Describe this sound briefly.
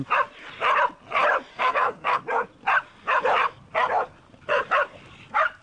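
Pig-hunting dogs barking rapidly and without let-up at a wild boar they are holding at bay.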